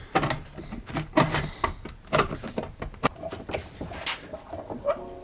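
Aviation snips cutting thin sheet metal by hand: a run of sharp, irregular snipping crunches, several a second.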